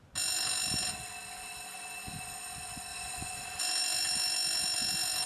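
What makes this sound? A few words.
crossing bell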